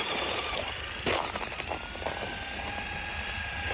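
Radio-controlled truck's electric motor whining as it drives through snow, its pitch slowly rising, over a rough noise of the tyres churning snow. A sharp knock just over a second in.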